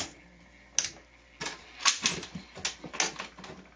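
A string of sharp clicks and knocks, about a dozen, irregularly spaced, as a switch on a lure turner's control box is pressed and the chamber's curved plastic cover is shut over it.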